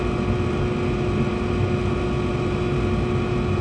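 Electric fan running steadily: an even rushing noise with a constant hum under it.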